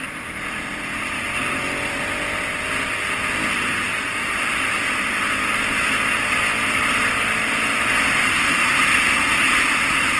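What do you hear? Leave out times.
KTM 990 Adventure's V-twin engine running under way, mixed with heavy wind rush on the camera.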